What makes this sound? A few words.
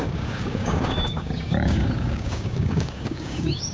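bear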